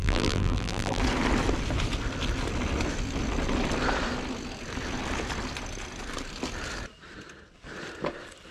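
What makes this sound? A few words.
wind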